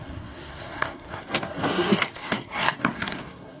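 Handling noise: scraping and several sharp knocks between about one and three seconds in, as the opened metal kWh meter is handled on a wooden table.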